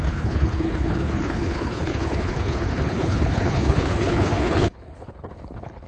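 Wind rushing over the microphone and the steady running noise of a Suzuki pickup at road speed, heard from its open cargo bed. It cuts off abruptly about four and a half seconds in, leaving a much quieter wind hiss.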